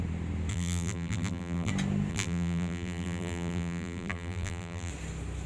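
A motor vehicle engine running, a low hum whose pitch rises and falls and shifts about three and a half seconds in, with a few sharp metal clicks of cooking utensils on a flat-top griddle between a half and four and a half seconds in.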